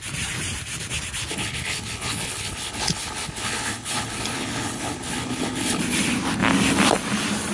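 Microfiber cloth rubbing over plastic wheel-arch trim, a soft continuous wiping as trim restorer is worked in. A single sharp click sounds near the end.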